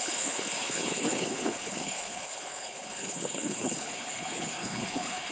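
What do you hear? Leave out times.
EXI 450 electric RC helicopter in forward flight on Smartmodel scale 450 weighted main blades: a steady high motor whine over the whoosh of the rotor, rising and falling in loudness as it climbs and flies.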